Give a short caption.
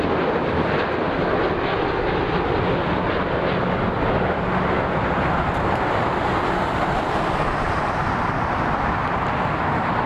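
Twin-engine Airbus A330 airliner passing low on final approach with its landing gear down: a loud, steady jet rumble and rush with a faint whine that slides slightly in pitch.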